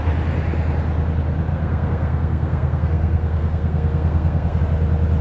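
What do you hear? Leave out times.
Serbia Cargo class 661 diesel-electric locomotive, an EMD-built V16 two-stroke, running as it approaches and passes close by at the head of a freight train.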